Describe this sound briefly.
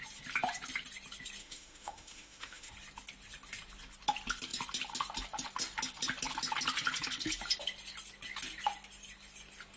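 Fork beating raw eggs in a glass baking dish: rapid, steady clicking of the metal tines against the glass.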